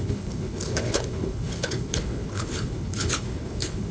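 Scissors snipping through cardstock in a few faint, short cuts, trimming a straight line along a die-cut edge.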